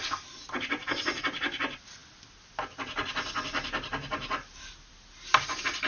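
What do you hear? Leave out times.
A coin scratching the coating off a scratch-off lottery ticket in five short bouts of rapid strokes, with brief pauses between them.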